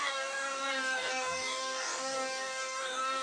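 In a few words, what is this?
electric planer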